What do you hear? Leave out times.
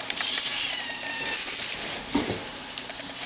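Birman kittens mewing.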